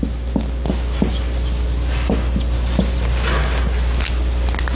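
Dry-erase marker writing a word on a whiteboard: a run of light taps and scratchy strokes, then two sharp clicks near the end.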